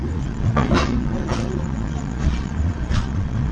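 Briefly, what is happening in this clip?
Passenger train rolling through a station yard, heard from inside the coach: a steady rumble of wheels on rails, broken by irregular clacks and knocks as the wheels run over the track.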